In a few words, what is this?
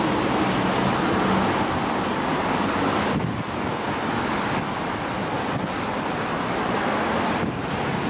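wind and rain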